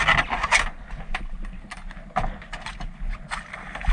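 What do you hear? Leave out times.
A few splashes and knocks.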